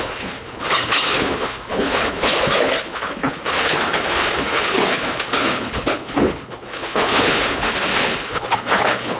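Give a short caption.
Household clutter being cleared by hand into trash bags: continuous irregular clattering, with dishes and glassware clinking and frequent knocks, over a faint steady low hum.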